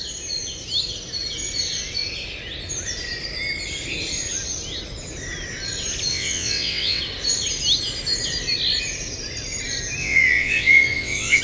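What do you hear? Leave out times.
Many small birds chirping and calling at once in a dense, continuous chorus of short chirps and trills, over a low, steady background hiss.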